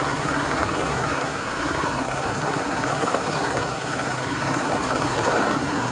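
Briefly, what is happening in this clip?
Ural motorcycle's boxer-twin engine running steadily under way, over a steady rushing noise.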